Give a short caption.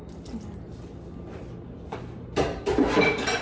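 Spatula scraping and tapping in a frying pan of vegetables being stirred.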